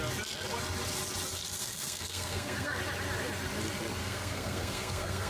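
Indistinct voices of people talking in the background over a steady low hum, with a brief crackling hiss from about a half to two seconds in.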